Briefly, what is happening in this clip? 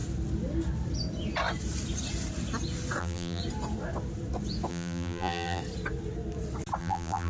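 Domestic hen clucking.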